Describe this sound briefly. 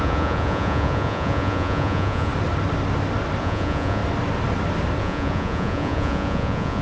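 Steady, loud city noise: a dense wash of sound with a constant low hum and a fainter, higher steady tone.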